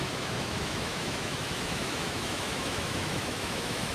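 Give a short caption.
Waterfall pouring down a rock cliff and splashing onto the stones at its foot: a loud, steady rush of water.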